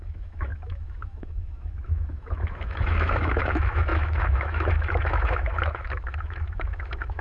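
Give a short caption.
Water lapping and splashing against a surfboard, with a steady low wind rumble on the microphone.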